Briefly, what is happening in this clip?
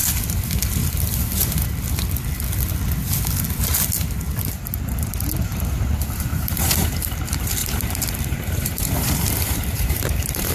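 Small open wood fire of dry twigs and branches burning, with irregular sharp crackles and pops over a steady low rumble.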